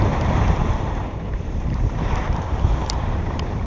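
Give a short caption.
Wind buffeting an action camera's microphone while it moves down a groomed ski slope, mixed with the hiss and scrape of edges sliding on packed snow.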